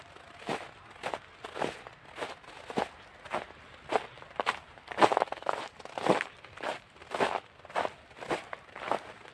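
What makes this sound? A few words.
footsteps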